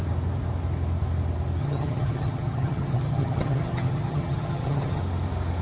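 Corvette Stingray's 6.2-litre LT1 V8 running steadily near idle as the car rolls at walking pace, a low, even hum.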